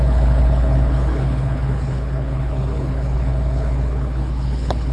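Steady low hum with an even hiss and a faint thin whine that fades out partway through: the background noise of a large store. A single small click comes near the end.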